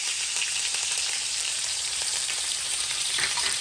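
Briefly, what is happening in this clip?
Green chillies, curry leaves and crushed garlic sizzling in hot oil in a kadhai, a steady spitting hiss.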